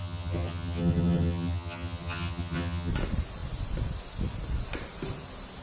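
Eating at a table: low thuds and the handling of food on a plate, loudest about a second in, with several short sharp clicks of a spoon on the plate.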